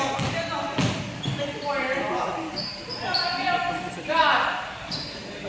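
Basketballs bouncing with irregular thuds on a hardwood gym court, echoing in the large hall, with players' voices mixed in.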